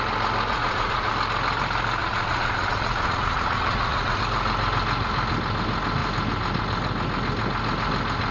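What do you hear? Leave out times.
International DT466 7.6 L inline-six turbo diesel starting: a few clicks.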